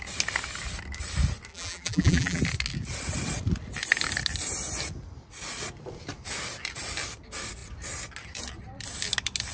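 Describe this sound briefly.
Aerosol spray-paint can hissing in repeated bursts with short breaks between them, spraying paint onto a car's brake caliper.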